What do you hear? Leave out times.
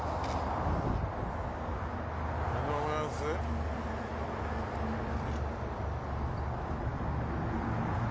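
Road traffic noise by a street: a steady low engine hum under a broad rushing noise.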